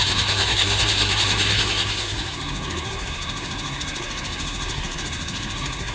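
Small helicopter's engine and rotor running steadily at lift-off, heard from inside the doors-off cabin. About two and a half seconds in, the low hum shifts slightly higher and the hiss above it eases.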